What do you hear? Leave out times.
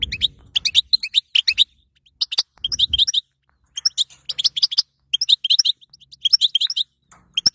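European goldfinch twittering: fast bursts of short, high chirps and trills, one cluster after another with brief gaps.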